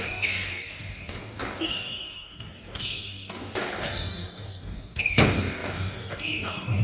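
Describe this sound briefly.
Squash rally: the ball cracking off rackets and walls, with sneakers squeaking on the wooden court floor and heavier thuds now and then.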